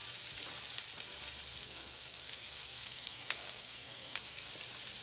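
Roux and tomato paste frying in a pot, a steady sizzle with a few faint crackling pops. It is browning down to a dark fond on the bottom of the pot, ready to be deglazed.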